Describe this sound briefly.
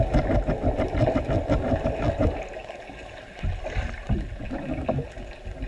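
Churning water and bubbling heard underwater. A faint steady wash comes first.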